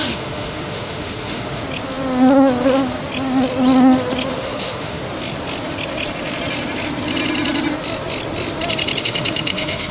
Common Snipe flying in the bog: Estonia
Common Snipe flying in the bog at night in Estonia